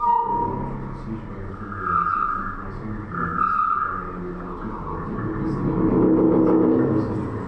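Experimental brass horn with very long tubing and several bells, blown in held notes: two high notes at the start, a high note swelling twice, then lower, fuller notes near the end.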